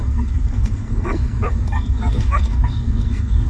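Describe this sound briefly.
Newborn puppies whimpering.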